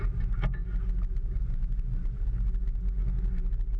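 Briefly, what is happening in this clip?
A small fishing boat's engine running with a steady low rumble. Scattered knocks and slaps come from the hull and gear as the boat works through choppy water.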